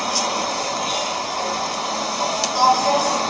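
Steady background hiss with no handling sounds standing out, and a brief faint voice about two and a half seconds in.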